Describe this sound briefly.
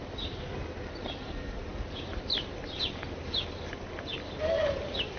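Birds chirping.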